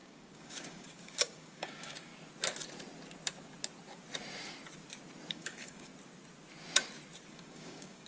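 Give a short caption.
Irregular small clicks and ticks with faint rustling as gloved hands work a cartridge fuse out of its holder among the wiring inside a Tesla Model S DC/DC converter.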